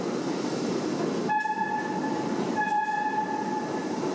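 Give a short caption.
R68 subway train running through the station: a steady, loud rumble of wheels and running gear on the rails.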